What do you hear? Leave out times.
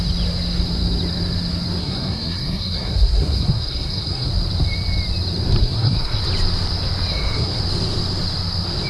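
Steady, high-pitched chorus of crickets trilling.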